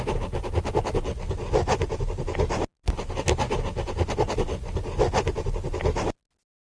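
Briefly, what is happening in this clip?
A crayon scratching across grid paper in quick short strokes as letters are written.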